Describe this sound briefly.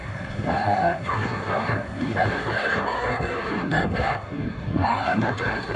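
Men's voices talking and calling out loudly close to the microphone, over a steady low background rumble.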